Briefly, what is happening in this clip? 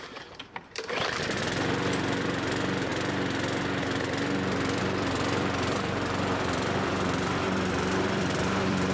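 Fuxtec petrol rotary lawn mower running steadily under load as it cuts and bags the long grass blades and debris loosened by aerating.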